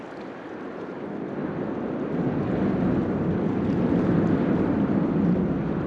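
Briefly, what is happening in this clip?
Car ferry's engines droning with a faint steady hum under wind and water noise as the ship comes in to the quay.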